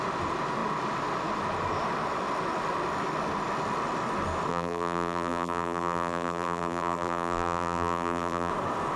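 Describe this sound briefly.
Radio-controlled model tractors running, giving a steady, unchanging whirring hum over a background of hall noise.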